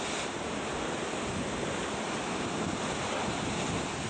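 Sea surf washing against a rocky shore, a steady rush of noise, with wind on the microphone.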